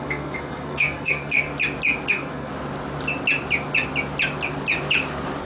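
Guinea pig chirping: short, high, bird-like chirps, about four a second, in two runs, the first starting about a second in and the second after a brief pause near the middle.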